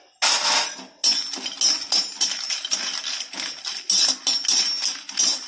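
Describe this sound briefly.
Perforated metal ladle scraping and clinking against a kadai while buttermilk-dried chillies are stirred and dry-roasted in it.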